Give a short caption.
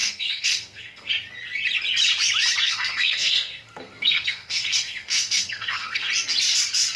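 Budgerigars chattering and warbling in a continuous busy stream of chirps and squawks, broken by short pauses.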